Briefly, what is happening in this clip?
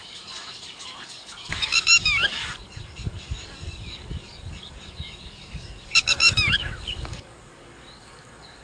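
A nesting colony of egrets, pond herons and baya weavers calling together, which the birder calls a strange noise.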